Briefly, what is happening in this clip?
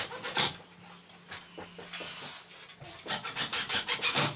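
Handling noises of timber battens and a cordless drill against the roof framework: scattered clicks, short scrapes and squeaks.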